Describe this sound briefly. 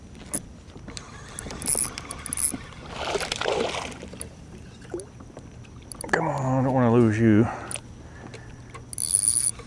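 Scattered knocks, taps and rustles of handling aboard a fishing kayak as a small bass is landed.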